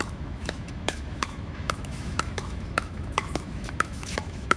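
Pickleball paddles striking a plastic pickleball in a fast doubles rally: a quick run of sharp pops, about two to three a second, some louder than others.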